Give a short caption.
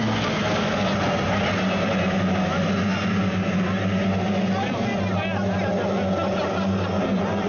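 Racing hydroplanes' two-stroke outboard engines running at full throttle, a steady drone that holds its pitch as the boats race.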